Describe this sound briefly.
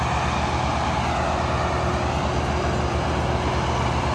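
Massey Ferguson 385 diesel tractor engines working hard under load as they haul a heavily loaded sugarcane trolley: a loud, steady heavy engine drone.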